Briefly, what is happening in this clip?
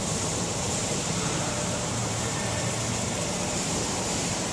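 Chocolate chip depositing machine running.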